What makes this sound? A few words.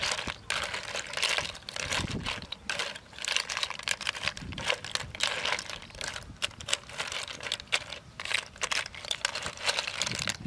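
snail shells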